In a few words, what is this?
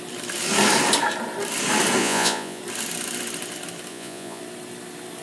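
sewing machine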